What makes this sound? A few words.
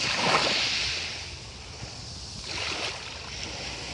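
sea waves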